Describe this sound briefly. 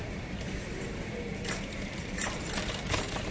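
Shopping cart rolling on a hard store floor, its wheels and wire basket rattling in a dense run of clicks over a steady low hum.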